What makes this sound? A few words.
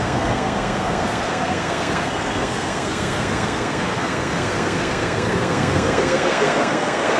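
metro train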